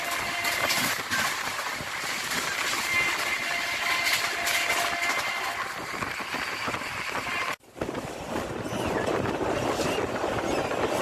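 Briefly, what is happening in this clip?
Express train running at speed, heard from an open coach doorway: a steady rush of wind and wheel-on-rail rumble with scattered sharp clicks over rail joints.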